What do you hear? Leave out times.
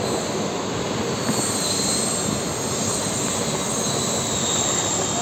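Steady rushing background noise, with a few faint knocks.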